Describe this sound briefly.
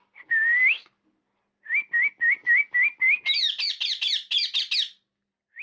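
Young rose-ringed parakeet whistling.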